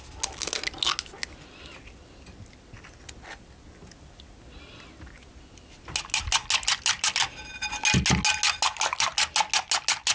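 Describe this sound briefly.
Baking sounds at a wooden kitchen table.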